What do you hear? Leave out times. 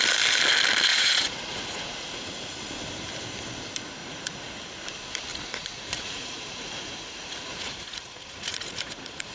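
Storm wind and breaking surf, with a steady rush and constant crackling of wind and spray on the microphone.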